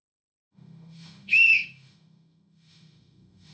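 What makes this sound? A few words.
whistle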